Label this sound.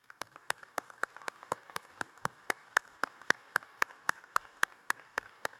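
applause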